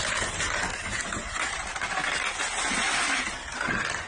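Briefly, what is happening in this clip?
A long chain of dominoes toppling one after another, making a continuous rapid clicking clatter that swells and fades.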